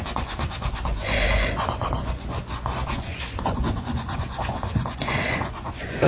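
Coloured pencil rubbing faintly on paper in soft shading strokes, with a brief louder knock near the end.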